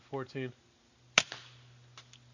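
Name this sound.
suppressed pistol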